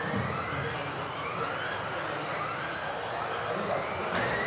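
Several electric off-road RC cars racing around an indoor track, their motors whining up and down in pitch as they accelerate and brake, echoing in a sports hall.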